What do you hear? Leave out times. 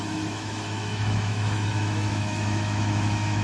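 Truck-mounted crane's engine running steadily under load as it hoists a mobile home.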